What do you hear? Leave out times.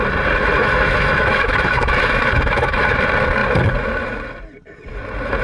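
Can-Am Spyder three-wheeled roadster running steadily on the road, its engine and road noise heard close up from the front of the machine.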